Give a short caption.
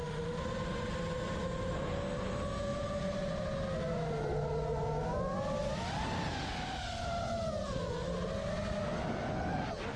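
FPV quadcopter (iFlight Nazgul 5) motors and propellers whining, the pitch rising and falling with throttle.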